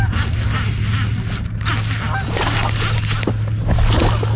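Geese honking in repeated short calls, over a steady low hum.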